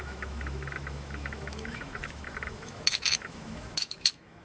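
Light clicks and clinks of plastic and metal projector parts being handled, with a few sharp clicks about three and four seconds in, over a low rumble.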